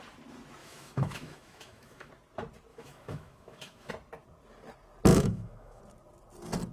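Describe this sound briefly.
A door being handled: a run of irregular wooden knocks, thuds and rattles.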